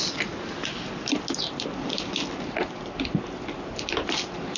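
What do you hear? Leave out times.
Sparrow chicks pecking at food.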